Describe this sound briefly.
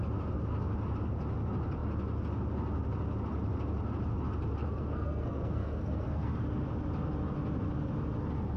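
Bizon Z056 combine harvester running steadily while cutting triticale: a constant heavy drone of engine and threshing machinery, with no change in level.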